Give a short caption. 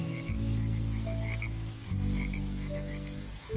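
Frogs croaking.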